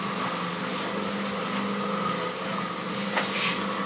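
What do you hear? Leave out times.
Electric potter's wheel motor humming steadily as a jar is thrown, with a few short clicks and taps of hands on the wet clay.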